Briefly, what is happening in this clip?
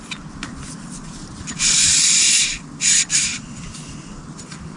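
Handling noise from a camera and tripod being repositioned: faint clicks and rubbing.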